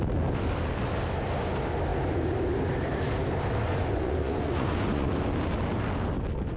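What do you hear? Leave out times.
Freefall wind rushing over a skydiver's helmet-camera microphone.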